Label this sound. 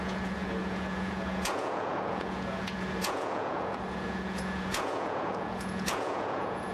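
pistol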